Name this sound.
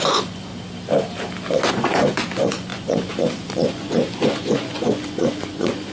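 pig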